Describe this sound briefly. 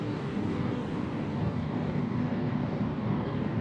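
Steady road and engine noise of a car driving at highway speed, heard from inside the cabin, with a low tyre rumble and a faint steady hum.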